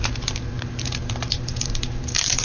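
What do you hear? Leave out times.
Crinkly plastic packaging being handled on a table: scattered rustling and crackling.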